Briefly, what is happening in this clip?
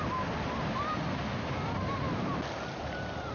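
Ocean surf washing onto a sandy beach, a steady rush of noise.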